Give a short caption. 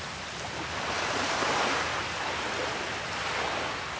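Ocean surf.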